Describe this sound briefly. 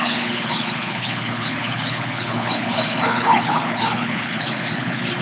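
Birds chirping and calling outdoors.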